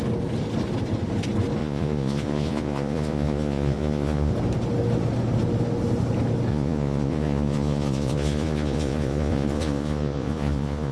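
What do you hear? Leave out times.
AVW tunnel car wash heard from inside the car's cabin: cloth wash material and spraying water working over the body and glass, over a steady machinery hum.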